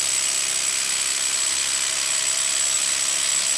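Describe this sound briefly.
Hercules HCB81B brushless 1/4-inch impact driver hammering continuously at full trigger under load on a torque dyno.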